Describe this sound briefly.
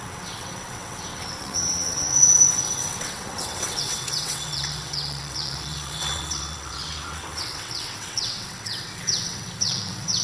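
A bird calling.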